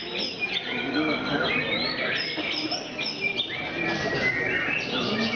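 White-rumped shama singing: a fast, varied run of whistles, chirps and high sweeping notes.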